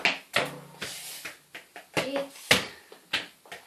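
Mini football being kicked and knocking against the floor and wooden furniture, several sharp knocks spread through the few seconds, with a short stretch of hiss about a second in.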